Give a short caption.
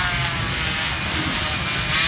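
A small handheld power tool's motor whining.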